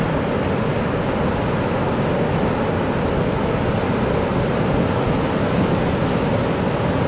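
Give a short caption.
Ocean surf breaking offshore and washing up a sandy beach, a steady roar of water noise, with wind buffeting the microphone.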